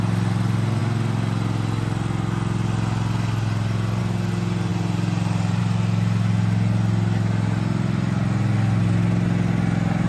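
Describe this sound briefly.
Toro TimeCutter zero-turn mower's engine running steadily with a low, even hum.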